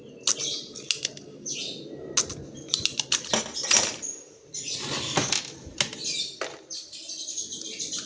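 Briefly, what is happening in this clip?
Birds chirping in the background, with scattered sharp clicks and knocks from a circuit board and tools being handled.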